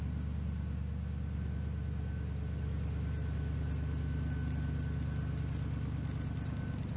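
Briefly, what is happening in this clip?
A 1957 Ford panel van's engine, with dual exhausts, idling steadily at a low, even pitch.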